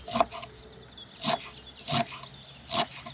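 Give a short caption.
Kitchen knife chopping fresh herbs on a wooden cutting board.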